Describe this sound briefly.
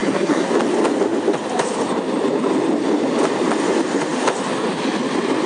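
Electric-locomotive-hauled passenger train passing close by, its wheels rumbling and clacking on the rails.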